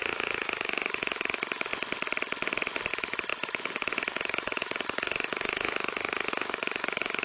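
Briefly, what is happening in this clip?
Saito FA-65 single-cylinder four-stroke glow engine turning a 12x6 propeller at a steady idle of roughly 2,200–2,700 rpm.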